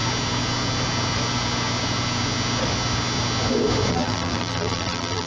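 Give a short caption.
Steady low electrical hum made of several even tones.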